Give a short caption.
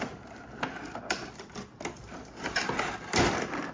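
Toy packaging and plastic track pieces being handled: irregular crackling and rustling, broken by sharp clicks and knocks.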